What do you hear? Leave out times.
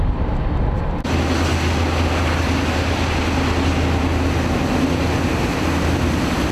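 Loud, steady road and engine noise heard from inside a moving vehicle on a highway.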